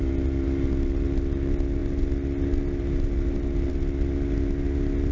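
Kawasaki Ninja 250's parallel-twin engine running steadily at cruising speed, its even engine note over a low rumble.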